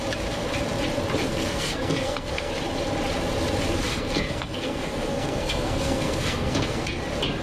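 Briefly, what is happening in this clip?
Metal spatula and ladle scraping and clinking against woks as fried rice is stir-fried over high gas flames. Frequent sharp clinks and knocks ride over a steady sizzle and rush from the fire.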